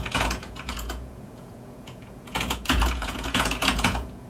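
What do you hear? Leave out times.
Typing on a computer keyboard.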